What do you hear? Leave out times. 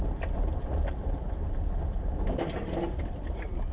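2018 Subaru Forester driving slowly over a snowy, uneven field: a steady low rumble of the moving car, with scattered sharp knocks and rattles as it goes over bumps.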